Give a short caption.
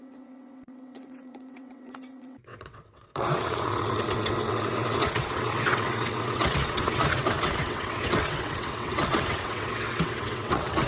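Plastic toy race track pieces clicking and snapping together as they are fitted.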